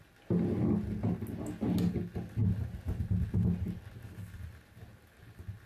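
Handling noise of a metal adjustable spanner being brought in and fitted onto the headgear nut of a bath mixer tap: a stretch of scraping and knocking with sharp clicks, then a couple of light metal clicks near the end.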